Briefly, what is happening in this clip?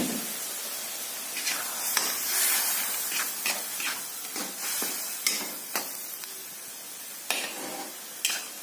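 Metal spatula stirring and scraping in a non-stick wok, many sharp irregular clicks against the pan, over a hissing sizzle that dies down after water has gone into the hot pan.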